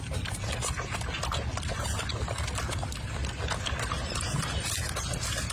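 Golden snub-nosed monkey chewing on a piece of orange: a run of short, irregular clicks and smacks of its mouth, over a steady low hum. A brief louder noise comes near the end.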